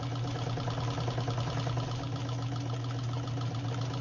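Restored Nelco zigzag sewing machine running at a slow, steady speed while sewing a decorative stitch pattern: an even motor hum with the fast, regular clatter of the needle mechanism.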